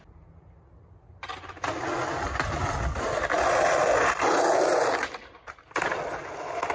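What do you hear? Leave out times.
Skateboard wheels rolling over rough, cracked asphalt in several separate runs that cut off suddenly, with sharp clacks of the board popping and landing during flip tricks.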